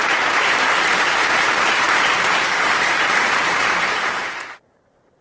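Audience applauding steadily in a concert hall at the end of a performance. The applause fades briefly, then cuts off abruptly about four and a half seconds in.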